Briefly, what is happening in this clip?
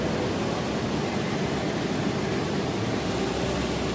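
Comforter quilting production line running: a loud, steady, even machinery noise of the fibre-web section and the high-speed multi-needle quilting machine, with a faint steady hum under it.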